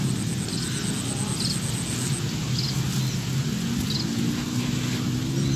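Outdoor rice-paddy ambience: short high chirps about once a second over a steady low rumble, with a low hum that rises and falls in pitch for about two seconds starting three and a half seconds in.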